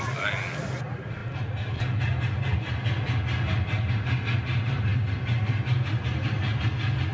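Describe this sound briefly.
Model railway layout's built-in sound system playing a busy-station soundscape: crowd chatter over a steady low train rumble.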